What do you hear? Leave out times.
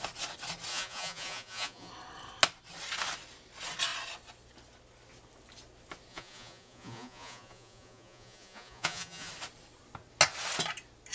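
A knife sawing through a smoked beef roast and scraping on the cutting board, in short spells of strokes with sharp clicks and taps from the knife and carving fork. A faint steady low hum runs underneath.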